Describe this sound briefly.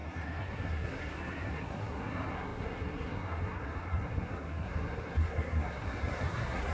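City street traffic noise.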